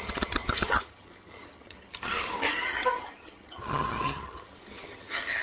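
A person's muffled, breathy outbursts close to a microphone, with a second of quick crackling clicks at the start.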